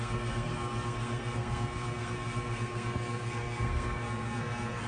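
A steady low hum with many fixed tones over faint background noise.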